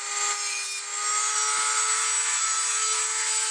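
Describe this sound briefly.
A small high-speed rotary tool with a cutoff wheel runs with a steady high whine while it sharpens the teeth of a steel bow saw blade.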